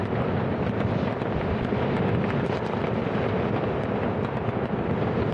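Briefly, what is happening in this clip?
Many fireworks and firecrackers going off at once, a dense, continuous crackle of overlapping bangs that never lets up.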